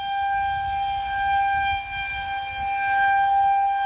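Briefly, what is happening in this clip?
Federal Signal 2001-130 rotating outdoor warning siren sounding a steady, unbroken tone for a tornado warning.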